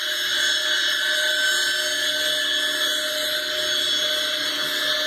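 Metal lathe turning a flanged metal wheel, the tool cutting metal with a steady hissing whine over the machine's running.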